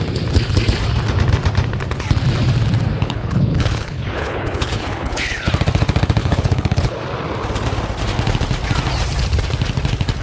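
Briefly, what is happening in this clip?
Noisecore played by a guitar, drums and vocal trio: a continuous, dense wall of distorted guitar noise over rapid-fire drumming, with a few falling squeals.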